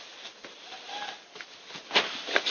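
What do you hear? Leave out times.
Cocker spaniel puppy moving about on carpet and tile floor: a string of light, irregular clicks and scuffs.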